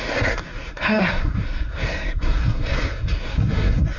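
A person breathing hard, quick loud breaths about twice a second from heavy exertion, with a short voiced grunt about a second in and a low rumble underneath.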